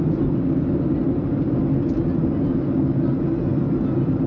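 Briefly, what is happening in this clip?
Steady low cabin noise of an airliner in cruise flight: an even rumble of engines and rushing air that stays the same throughout.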